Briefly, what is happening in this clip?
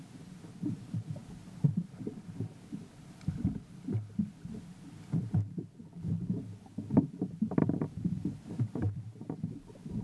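Choppy water slapping and knocking against a small boat's hull in a run of irregular, muffled low thumps.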